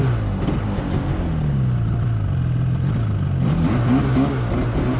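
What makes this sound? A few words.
snowmobile engine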